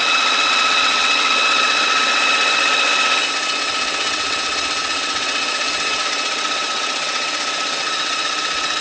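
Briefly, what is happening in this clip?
Belt grinder running with a steady motor whine while a forged steel knife blade is ground against the abrasive belt.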